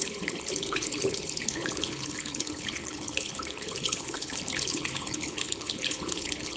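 Water trickling and splashing steadily from a small homemade tabletop fountain: a thin stream falling from an upturned oil lamp into a clay dish and bowl below, with a constant patter of small splashes.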